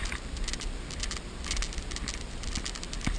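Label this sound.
footsteps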